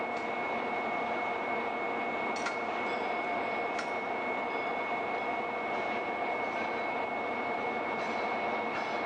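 Steady machinery drone with a constant high whine over a lower hum, from the bogie-exchange shed's equipment while a passenger carriage stands on its lifting jacks for the wheel change. A few faint clicks come about two and a half and three and a half seconds in.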